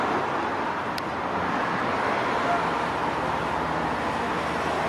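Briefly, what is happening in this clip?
Steady roar of dense road traffic, with faint distant voices calling now and then.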